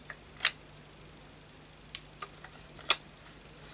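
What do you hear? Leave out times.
Scattered metal clicks and knocks from a Setra pump-up air rifle being handled and put back together, with a screwdriver working a screw in the wooden stock.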